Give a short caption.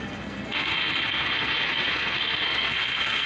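Truck engine idling with a steady low rumble.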